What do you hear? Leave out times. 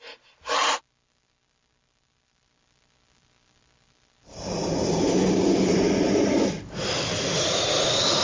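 A snake hissing.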